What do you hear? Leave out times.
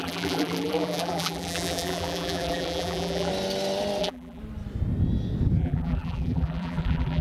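Suzuki Swift rally car engine under hard acceleration on a gravel stage, its note climbing steadily in pitch.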